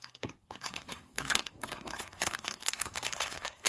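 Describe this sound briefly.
Clear plastic bag crinkling and rustling as it is pulled open and worked off a top-loaded trading card.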